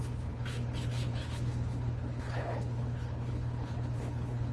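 Brown felt-tip marker rubbing across paper in short colouring strokes, with a quick run of strokes about a second in, over a steady low hum.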